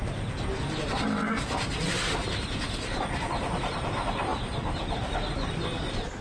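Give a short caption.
Toothbrush scrubbing against teeth, with scratchy brushing strokes over a steady background hiss.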